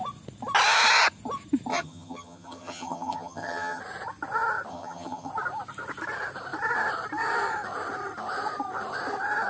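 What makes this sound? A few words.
waterhen call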